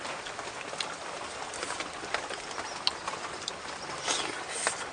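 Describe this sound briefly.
Cooked snails being eaten by hand: scattered short clicks of shells and a stick, with chewing, over a steady background hiss.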